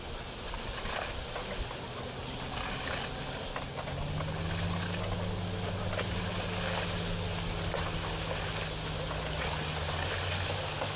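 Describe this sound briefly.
Honeybees buzzing in flight around a hive entrance: a steady low drone of several overlapping hums that drift slowly in pitch.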